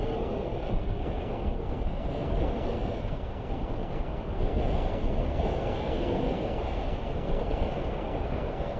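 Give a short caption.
Wind rushing over the microphone of an action camera during a tandem paraglider flight.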